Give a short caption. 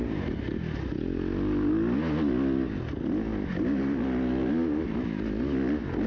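Kawasaki KX250X's 249 cc four-stroke single-cylinder engine heard on board while riding, its revs rising and falling constantly. Occasional knocks and clatter from the bike run through it.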